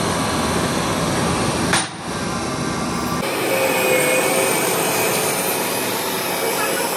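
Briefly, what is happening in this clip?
Steady mechanical noise of a metal-cutting machine running while machining a steel truck kingpin.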